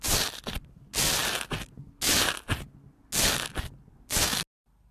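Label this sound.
slime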